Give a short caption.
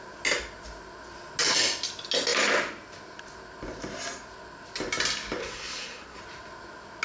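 A metal spatula and knife scrape and clatter against a metal baking tray as slices of sheet cake are cut and lifted out, in about five separate bursts.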